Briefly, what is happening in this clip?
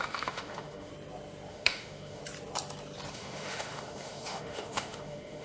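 Plastic spoon stirring and tapping in a small bowl as baby porridge is mixed with water.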